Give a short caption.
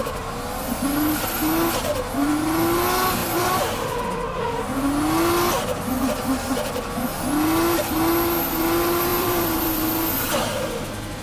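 Toyota JZX drift car heard from inside the cabin, its engine revs rising and falling again and again under hard throttle through the drift, with tyre squeal.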